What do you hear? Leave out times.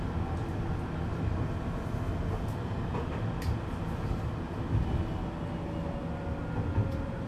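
Duewag R1.1 tram running between stops, heard from inside the passenger compartment: a steady low rumble from the wheels and running gear.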